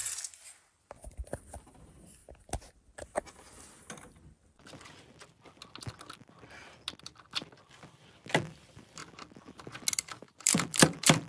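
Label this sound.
ratchet wrench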